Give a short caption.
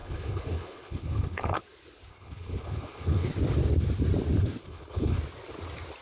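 Wind buffeting the microphone in uneven gusts, with a few sharp clicks.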